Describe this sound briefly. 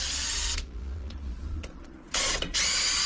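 A cordless power driver unscrews the flywheel bolts on a tractor engine in about nine short bursts, its motor whine rising and falling with the trigger. Small metal clinks from handling bolts and tools come between the bursts.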